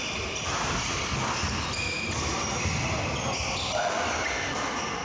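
Badminton doubles rally: rackets striking the shuttlecock about once a second, with short high squeaks of court shoes on the wooden floor, echoing in a large hall with voices in the background.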